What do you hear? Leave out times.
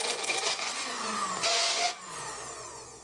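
Magic Bullet blender motor running with large ice balls clattering against its ice-crushing blade.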